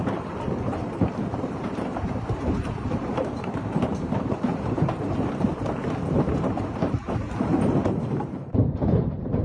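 Large hailstones pelting down hard: a dense, loud din of countless impacts on a boat dock and the water around it. About eight seconds in it becomes duller, as hail pounding a patio deck.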